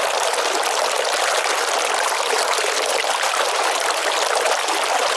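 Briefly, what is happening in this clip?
Small pond stream: water trickling and pouring steadily, with a fine splashing texture.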